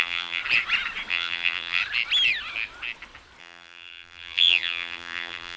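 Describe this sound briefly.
A flock of teal ducks calling: many short, high whistled calls overlapping one another.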